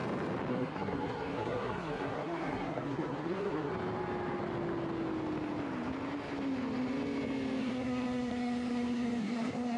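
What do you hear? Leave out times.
A 600cc sport bike's engine running hard on track.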